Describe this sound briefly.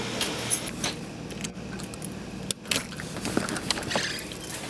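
Keys jangling and a brass doorknob and lock clicking and rattling as the door is unlocked, with scattered knocks of bags and a plastic cooler being handled.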